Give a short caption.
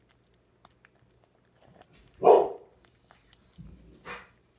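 Siamese cat eating diced raw meat off a china plate: faint, scattered small clicks and smacks of chewing and of the plate.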